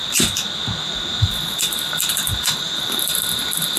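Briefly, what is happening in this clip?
Scattered sharp clicks and knocks.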